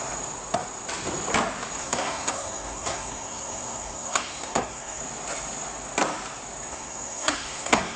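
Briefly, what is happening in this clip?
Skateboards popping and slapping down on a concrete floor during flatground tricks: about twenty sharp, irregular wooden clacks of tails and boards striking the ground, over a steady high hiss.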